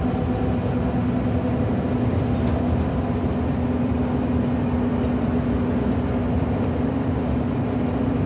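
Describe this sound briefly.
Interior running noise of a Scania N230UB OmniCity single-deck bus on the move: its five-cylinder diesel engine and road noise at a steady pace, with a steady low hum throughout.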